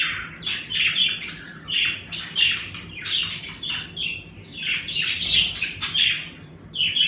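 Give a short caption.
A flock of budgerigars chattering and chirping nonstop, a dense stream of quick, high, scratchy calls.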